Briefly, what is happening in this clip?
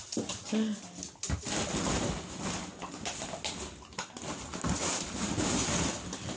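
Hollow plastic ball-pit balls clattering and rustling as a cocker spaniel digs and plunges through them.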